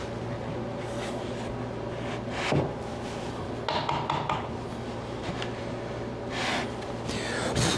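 Plywood panel being shifted and tapped against a table saw's metal top and wooden fence: a few scrapes, a quick cluster of four sharp taps about three and a half seconds in, and more taps near the end, over a steady low hum.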